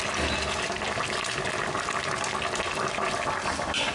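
A stainless steel pot of soup boiling on a portable gas stove, a steady bubbling with many small pops. A short clink of metal utensils just before the end.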